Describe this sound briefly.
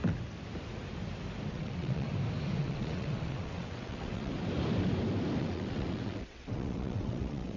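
Thunderstorm.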